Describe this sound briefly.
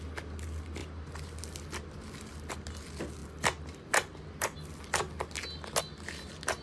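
Slime being squeezed and kneaded by hand.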